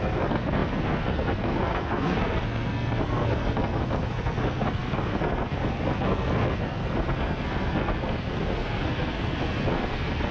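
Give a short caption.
Strong wind buffeting the microphone in gusts, over a steady low drone.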